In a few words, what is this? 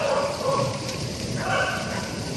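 animal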